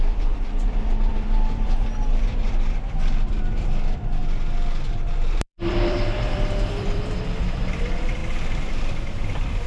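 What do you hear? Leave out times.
Engine of a farm machine running steadily.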